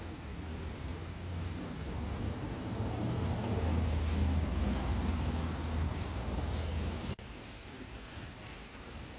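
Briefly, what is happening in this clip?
Rainy city street ambience.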